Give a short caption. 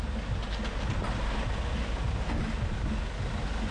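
Steady low rumble with a few faint knocks and rattles over it.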